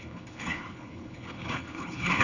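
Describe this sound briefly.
Hand brace turning a reamer in a drilled leg hole in a wooden stool seat, enlarging the hole.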